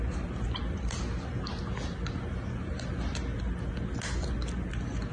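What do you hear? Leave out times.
A metal spoon scraping and tapping inside a small plastic jelly cup, giving a few sharp, separate clicks over a low steady background hum.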